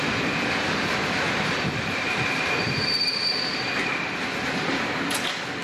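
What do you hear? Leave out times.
Slam-door electric multiple unit running slowly along a station platform, heard from aboard the train: steady wheel and running noise.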